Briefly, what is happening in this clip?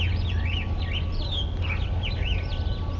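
Many small birds chirping continuously, a steady stream of short chirps, over a low steady hum.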